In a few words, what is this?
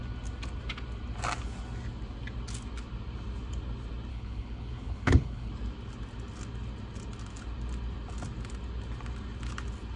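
small parts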